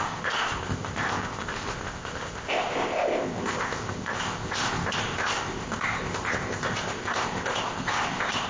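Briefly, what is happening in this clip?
Table tennis rally.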